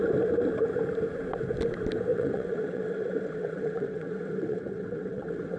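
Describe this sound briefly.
Underwater sound of a scuba diver breathing through a regulator.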